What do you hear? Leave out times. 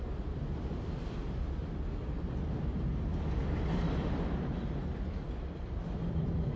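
Freight train of enclosed autorack cars rolling past at speed, a steady rumble of wheels on rail.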